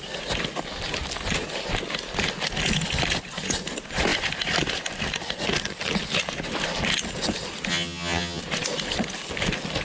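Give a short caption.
Footsteps of a person walking through forest undergrowth.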